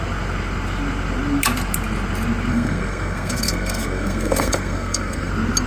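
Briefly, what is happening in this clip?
A steel chisel or pick clinking and scraping against the old pilot bushing in the crankshaft end as it is broken up and worked out.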